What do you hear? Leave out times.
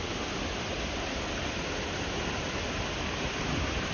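Waterfall pouring onto rocks into a pool, a steady, even roar of rushing water.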